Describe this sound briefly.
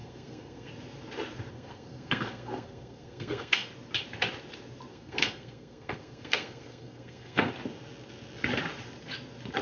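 Kitchen clatter.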